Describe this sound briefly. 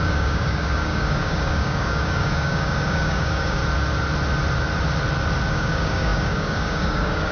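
Vivitar 360 Sky Eye View quadcopter's motors and propellers whining steadily in flight, heard close up from a GoPro mounted under the drone.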